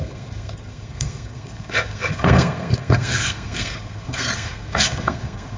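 Scalpel blade cutting and scraping chip-carving notches into a small wooden block: a few sharp clicks and short rasping cuts, with one louder knock about two and a half seconds in.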